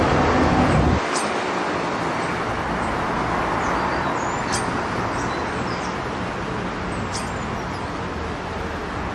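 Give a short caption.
Steady outdoor background rumble and hiss.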